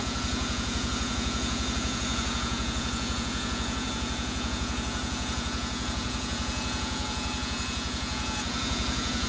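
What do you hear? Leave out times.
Vertical band sawmill running steadily while its blade saws through soft albasia (sengon) logs. A high hiss rises with each cut and stops sharply between passes, several times over.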